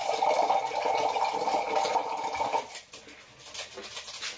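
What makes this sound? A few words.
instant noodles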